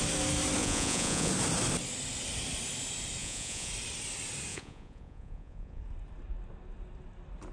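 Loud hissing spray, as from a jet during car washing. It steps down to a quieter hiss between edits and cuts off suddenly a little past halfway, leaving a few faint clicks.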